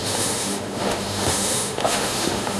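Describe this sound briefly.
Bare hands mixing a dry Christmas pudding mixture of dried fruit and breadcrumbs in a stainless steel bowl.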